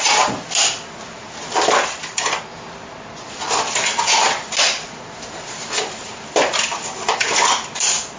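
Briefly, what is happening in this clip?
Repeated clicks and snaps of a PDA-style holster's magnetic flap being popped open and shut as a small Kel-Tec pistol is drawn and reholstered again and again, with rustling of the holster between.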